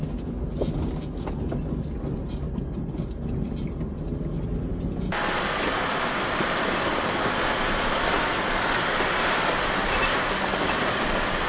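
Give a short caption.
Off-road vehicle's engine droning inside the cab on a rough gravel track, with scattered knocks and rattles from the bumpy ride.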